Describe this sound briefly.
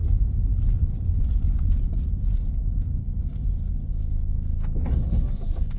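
Car driving: a steady low rumble of engine and road noise, with a few faint ticks.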